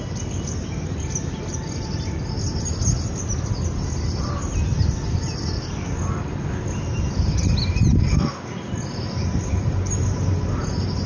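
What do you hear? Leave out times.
Insect chorus.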